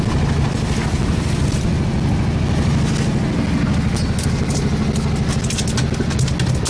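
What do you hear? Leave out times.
Fishing boat's engine running steadily with a low, even hum.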